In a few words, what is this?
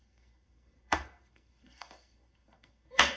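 plastic tray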